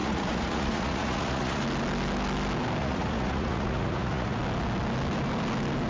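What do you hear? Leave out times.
Race car engine heard from inside the car at racing speed, loud enough to overload the recording.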